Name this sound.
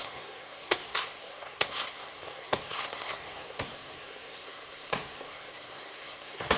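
knocking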